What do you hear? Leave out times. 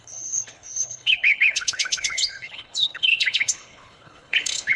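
A bird singing.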